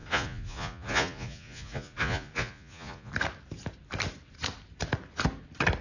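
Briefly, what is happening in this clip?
A deck of oracle cards being shuffled by hand.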